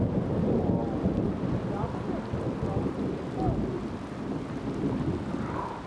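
Thunder rumbling after a lightning flash over steady rain. The rumble is loudest at the start and dies away over about six seconds, then the sound cuts off abruptly near the end.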